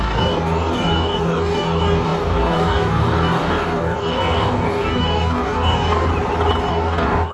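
Forklift engine running steadily under way while its warning beeper sounds a short high beep over and over at an even pace; both stop abruptly near the end.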